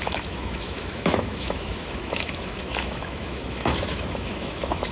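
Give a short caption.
Metal ladle serving soup into a ceramic bowl.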